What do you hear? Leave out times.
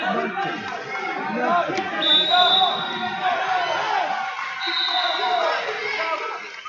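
Indistinct chatter of many spectators and coaches in a large echoing gym.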